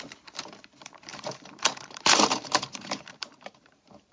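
Clear plastic zip-top bag full of die-cast cars being handled and pulled open: rapid small clicks and plastic crinkling, with a louder rustle about two and a half seconds in.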